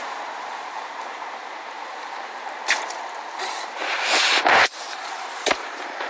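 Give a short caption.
A steady background hiss broken by a few sharp knocks and heavier rubbing thumps.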